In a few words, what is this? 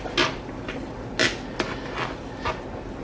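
boiling water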